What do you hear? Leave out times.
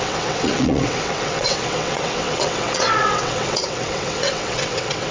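Cubed chicken and chopped green onions sizzling in a karahi while a spatula stirs and scrapes them.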